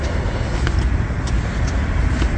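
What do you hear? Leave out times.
Steady low outdoor rumble and hiss, with a few faint clicks.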